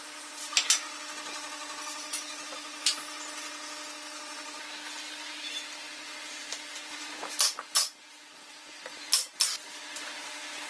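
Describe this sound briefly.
Small wooden sticks knocking and clacking against each other and the bench as a stick-built log-cabin bird house is put together by hand, with some rubbing and shuffling of wood.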